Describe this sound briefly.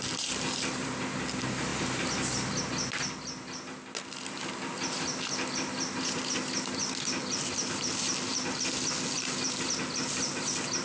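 Clear plastic packaging crinkling and rustling as hands unwrap a parcel, with a few sharp crackles. A faint high chirp repeats evenly in the background for much of it.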